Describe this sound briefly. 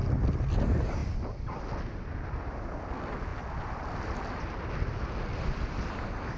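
Wind noise from the air rushing past the microphone in paraglider flight.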